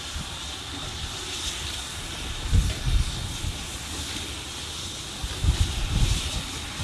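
Swedish R-class steam locomotive hissing steam steadily, with a few low thumps about two and a half seconds in and again near the end.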